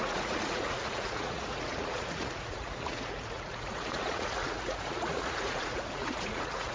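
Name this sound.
stream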